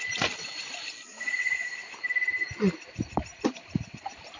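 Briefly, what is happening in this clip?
Night chorus of crickets, steady high-pitched trilling with a fast pulsing beat.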